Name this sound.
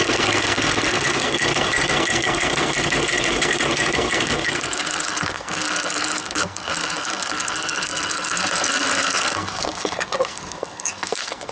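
sewing machine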